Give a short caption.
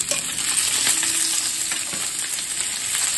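Boiled pelmeni sizzling as they fry in butter and vegetable oil in a skillet, while a wooden spatula stirs and scrapes them around the pan, with occasional sharp taps of the spatula against it.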